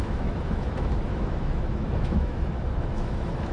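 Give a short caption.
Inside the cab of a loaded Scania R500 truck cruising on a motorway: a steady low engine drone mixed with tyre and road noise.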